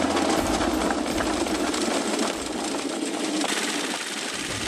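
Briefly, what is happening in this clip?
A railbike's small gasoline engine running as the bike rolls along old rails.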